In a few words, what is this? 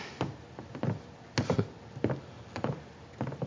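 footsteps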